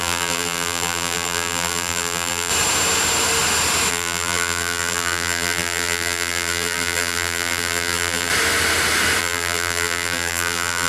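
Hebo CNC drilling machine running, a steady machine whine and hum from its spindle motors. A higher tone steps up slightly about halfway through, and the sound dips briefly near the end.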